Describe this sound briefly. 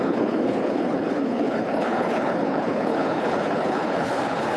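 SEPTA Kawasaki light-rail trolley running into an underground station.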